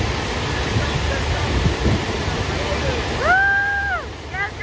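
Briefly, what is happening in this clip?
FlowRider surf simulator's sheet of water rushing steadily under a bodyboarder.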